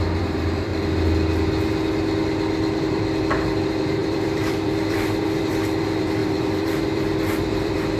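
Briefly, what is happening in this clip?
Steady machine hum with a few light clinks of glass being handled on a tiled floor.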